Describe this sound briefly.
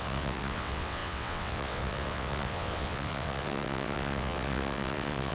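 Steady wind noise on the microphone over a continuous low rumble, with no distinct events.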